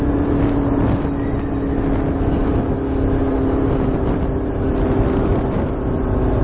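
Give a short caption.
Sport motorcycle riding at speed, heard from the rider's helmet.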